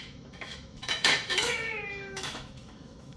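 A table knife and plate clinking and knocking on a countertop: a few sharp clicks, the loudest about a second in.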